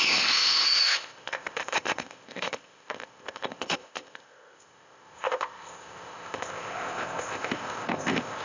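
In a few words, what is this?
cordless drill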